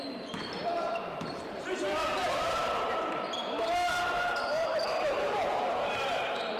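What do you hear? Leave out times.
A basketball bouncing on a hardwood court, with players calling out and shouting during live play, echoing in a large gym.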